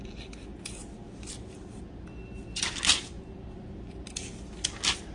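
A hand turning the thin pages of a study Bible: light paper rustling, with one louder swish of a page turning about two and a half seconds in.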